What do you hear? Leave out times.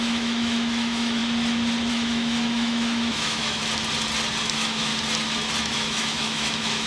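Giesen drum coffee roaster running with a steady hum.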